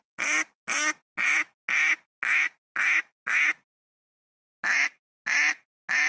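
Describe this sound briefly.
A wild duck quacking in a regular series.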